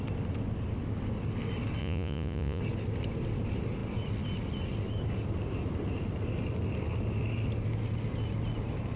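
Steady low hum with an even wash of water and wind noise, heard from a fishing boat on a lake, with faint short high chirps now and then.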